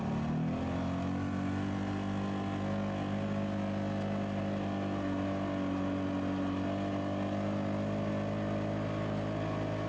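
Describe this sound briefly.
Side-by-side UTV engine running under way at a steady pitch.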